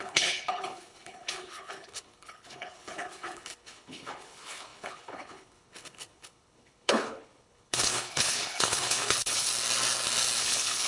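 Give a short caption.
Clanks and clicks of steel parts being handled with pliers on a steel bench.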